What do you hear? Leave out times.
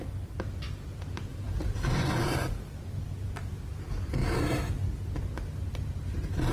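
Cotton embroidery thread drawn through 14-count Aida cross-stitch fabric.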